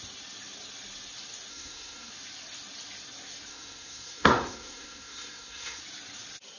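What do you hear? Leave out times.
Shower spray running steadily.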